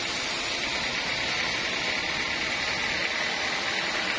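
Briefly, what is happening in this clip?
Sawmill band saw running and ripping lengthwise through a dense teak beam: a steady machine noise from the blade and its drive.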